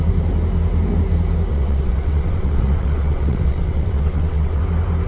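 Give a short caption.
Diesel-electric locomotives idling with a steady, deep engine drone and no change in pitch.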